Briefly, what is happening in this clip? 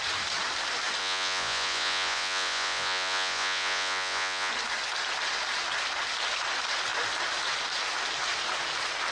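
Audience applauding, many hands clapping steadily and without a break.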